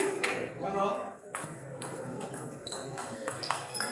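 Table tennis rally: the ball clicks sharply off the paddles and bounces on the table, about six hits in quick, uneven succession. Voices are heard in the first second.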